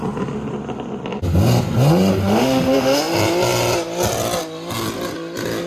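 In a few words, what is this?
car exhaust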